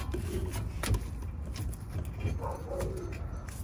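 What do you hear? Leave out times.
A pigeon cooing faintly a couple of times over a low outdoor rumble, with a few light metallic clicks from the brake caliper being handled and seated over the pads.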